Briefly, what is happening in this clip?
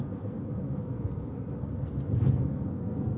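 A car's engine and tyre road noise while driving at steady speed, heard from inside the car.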